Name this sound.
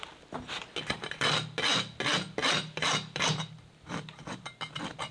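hoof rasp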